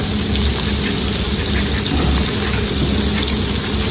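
Mackerel fillets sizzling steadily in a frying pan on medium-high heat, under a steady low hum.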